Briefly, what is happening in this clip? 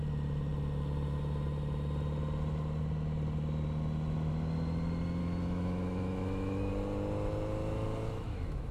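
Kawasaki Z900RS's inline-four engine pulling uphill in a fairly low gear.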